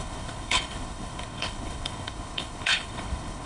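Plastic screen bezel of an Asus Eee PC 1005HA netbook clicking as its clips snap into place under finger pressure: about four sharp clicks, the loudest about three seconds in.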